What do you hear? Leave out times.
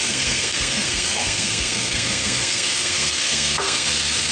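Marinated chicken chunks dropped into hot olive oil in a nonstick pan and frying.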